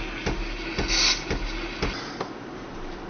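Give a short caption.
Home espresso machine making a milk coffee.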